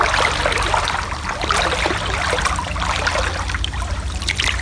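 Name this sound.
wading splashes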